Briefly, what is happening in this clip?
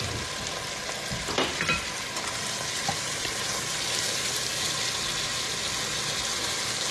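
Diced carrots, onion and minced garlic sizzling in hot oil in an enamelled pot while being stirred with a wooden spatula.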